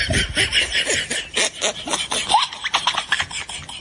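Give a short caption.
People's voices shouting and laughing in short, excited cries that rise and fall in pitch, with sharp clatter between them.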